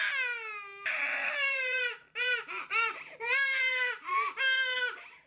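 A baby crying: a series of high wails, the first a long falling one, then shorter rising-and-falling cries about twice a second.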